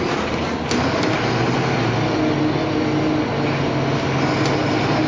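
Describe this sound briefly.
Heuliez GX 317 diesel city bus heard from inside the cabin, its engine and drivetrain droning over road rumble. The pitch falls and rises several times as the bus slows and picks up speed.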